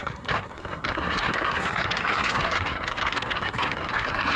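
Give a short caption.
Strong storm wind from Hurricane Dorian blasting the phone's microphone over rough surf breaking on the beach.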